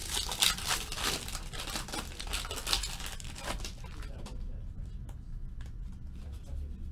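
Foil wrapper of a football trading card pack being torn open and crinkled for about four seconds, followed by fainter rustling and light ticks as the stack of cards is handled.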